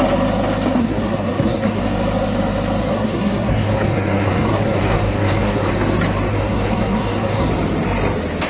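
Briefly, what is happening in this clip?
Diesel engines of a JCB backhoe loader and a tractor running steadily.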